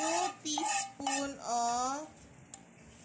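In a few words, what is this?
spoon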